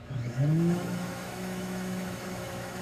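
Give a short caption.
Vevor Professional blender's motor running steadily, blending sliced mandarin oranges inside its clear enclosure on the smoothie preset.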